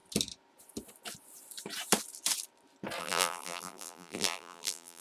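Hands handling a shrink-wrapped trading-card box, the plastic wrap crinkling and scraping, with scattered sharp clicks that come thicker from about two and a half seconds in.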